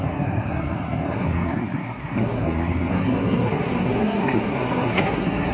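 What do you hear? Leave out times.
JCB 3DX backhoe loader's diesel engine running under load as it works earth with its front bucket.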